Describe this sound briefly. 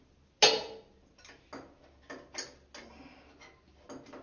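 Scattered knocks and clicks of parts and tools being handled while an old bathroom sink and mirror are taken down.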